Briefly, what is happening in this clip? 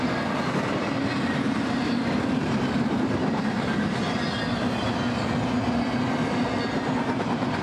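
Double-stack intermodal train's well cars rolling past: a steady rumble of steel wheels on the rails, with no break in the sound.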